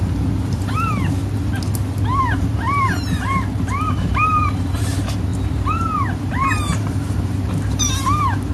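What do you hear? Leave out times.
Newborn kittens mewing.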